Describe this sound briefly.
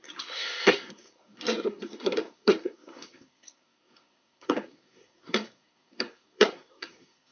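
Small plastic Happy Meal toy being handled and tried out on hard surfaces: a scattered series of light clicks and knocks, with a couple of short scraping rushes.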